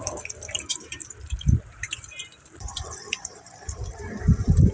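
Pakoras deep-frying in hot oil in an iron karahi, the oil sizzling with many small crackling pops. A few low thumps near the end are the loudest sounds.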